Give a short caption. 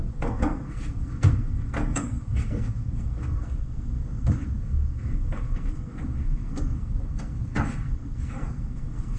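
Irregular small clicks, taps and knocks of hands working wire quick-connect plugs and the sheet-metal panels inside a GE stackable dryer.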